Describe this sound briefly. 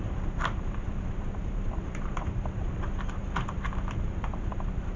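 Plastic comic-book bags crinkling and clicking in short, scattered bursts as bagged comics are handled and shifted in a stack, over a steady low hum.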